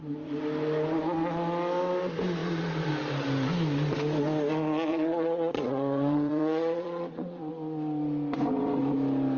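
Toyota Yaris WRC rally car's 1.6-litre turbocharged four-cylinder engine revving hard, its pitch climbing again and again with sharp breaks at each gear change or lift, as the car is driven flat out through a series of corners.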